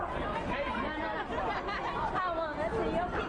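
Several people's voices talking over one another, excited and high-pitched, with crowd chatter behind them in a large hall.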